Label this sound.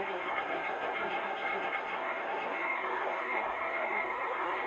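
forging press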